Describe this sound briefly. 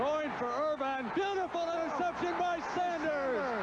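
A man's voice, the broadcast commentary, over the steady din of a stadium crowd.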